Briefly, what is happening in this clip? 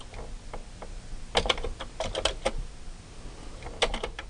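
Keys pressed on a Commodore 64 keyboard: scattered single clicks.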